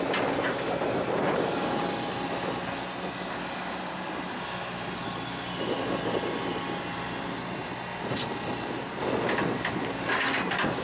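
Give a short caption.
Heavy diesel machinery running with a steady low engine drone.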